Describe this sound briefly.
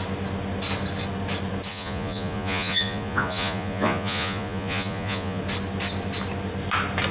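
A metal spoon stirring and scraping in a stainless steel mixing bowl, a quick irregular run of short rasping scrapes with a light metallic ring.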